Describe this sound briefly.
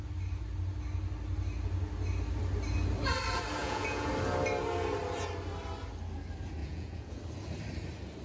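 Diesel freight train sounding its multi-tone horn in long blasts as it approaches.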